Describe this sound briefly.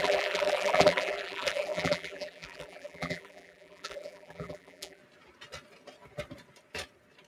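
A paint spinner turning a poured acrylic canvas at speed.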